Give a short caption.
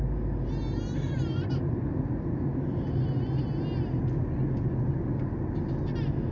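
Airliner cabin noise in flight: a loud, steady rush of engine and air noise with a deep low hum.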